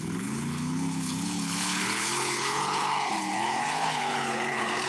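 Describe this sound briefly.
Gusty wind noise on the microphone.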